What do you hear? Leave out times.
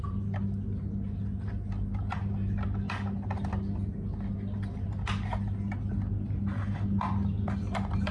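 Small plastic clicks and taps from handling a toy RC helicopter and its controller, over a steady low hum.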